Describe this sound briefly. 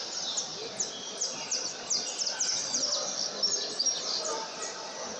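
Saffron finches (canário-da-terra) singing from several cages at once: a dense, continuous run of short, high chirps, each sweeping quickly downward.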